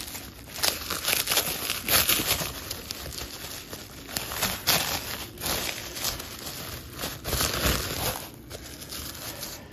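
Plastic bubble wrap crinkling and rustling as it is pulled open and unwrapped by hand, in uneven bouts of crackling that die down near the end.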